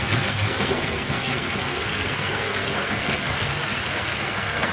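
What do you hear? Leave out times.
N gauge model locomotive running on the track, its small electric motor and wheels making a steady sound.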